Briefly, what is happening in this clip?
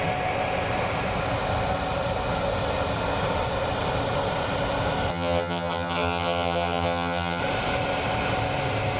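Gleaner S96 combine harvester working through soybeans at a steady pace: an even machine noise with several steady whining tones over it.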